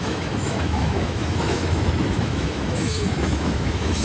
Train passing through Bluffton, IN 46714, USA